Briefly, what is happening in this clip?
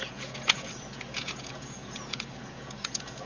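Soft rustling and creasing of origami paper as it is folded and pressed flat, with scattered small clicks.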